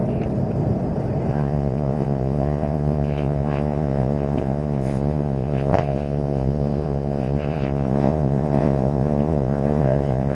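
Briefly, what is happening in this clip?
Racing kart engine idling steadily while the kart stands still, with faint distant voices.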